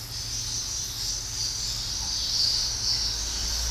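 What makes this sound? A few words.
insects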